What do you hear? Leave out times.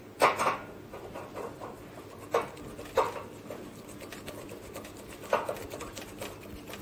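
Scattered clicks, knocks and rubbing of a screwdriver and hands working on the metal covers and parts of a Xerox wide-format printer, over a steady low hum. A few sharper knocks stand out.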